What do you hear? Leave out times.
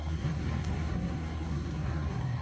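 Engine of a small utility vehicle running steadily while driving.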